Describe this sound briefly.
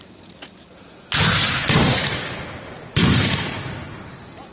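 Black-powder rifle-muskets firing blank charges in a ragged, scattered string of about five shots, each ringing out with a trailing echo.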